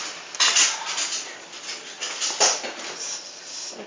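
Zipper on a heated blanket wrap being pulled up in several short strokes, with fabric rustling. It is loudest about a second in and again near three seconds.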